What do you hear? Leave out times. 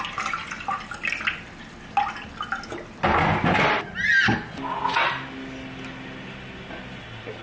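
Kitchen handling sounds around an insulated tumbler and a supplement bottle: small knocks and clicks.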